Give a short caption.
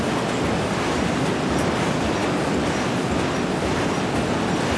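Huatai HT1500P automatic die-cutting and stripping machine running, a steady dense mechanical noise.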